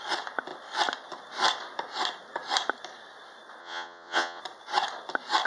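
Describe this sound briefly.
Draw knife slicing shavings off the sides of a wooden spoon blank.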